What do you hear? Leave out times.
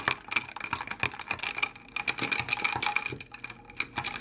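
Ice cubes clinking and rattling in a plastic cup as a spoon stirs powdered electrolyte drink mix into ice water.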